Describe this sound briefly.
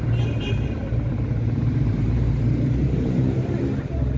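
Steady low rumble of city street traffic, with faint voices in the background.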